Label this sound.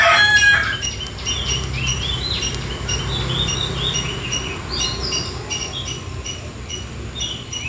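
bird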